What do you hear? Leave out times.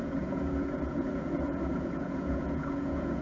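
A motor cruiser's engine running steadily while the boat is underway: a constant, even hum with several steady tones.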